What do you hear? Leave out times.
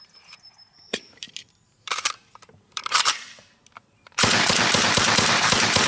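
STEN Mk II 9 mm submachine gun firing on full auto.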